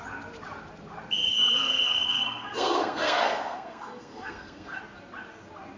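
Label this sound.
whistle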